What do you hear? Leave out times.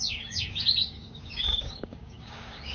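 Caged finches chirping and singing in repeated high, quick trilled phrases, with a few soft knocks now and then.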